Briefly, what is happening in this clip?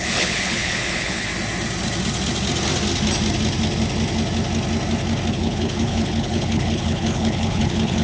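The GM 12-567C two-stroke V12 diesel of an EMD-built Class M2 locomotive running at low throttle while shunting tank wagons, a steady pulsing drone.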